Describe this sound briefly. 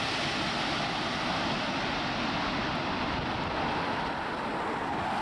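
Jet airliners on final approach passing low overhead, heard as a loud, steady rush of jet engine noise. First comes a four-engined Airbus A380.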